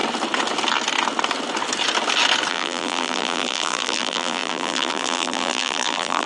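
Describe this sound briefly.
Many Hexbug Nano toy bugs buzzing at once, their tiny vibration motors rattling them about on their rubbery bristle legs: a steady, dense rattle full of small clicks.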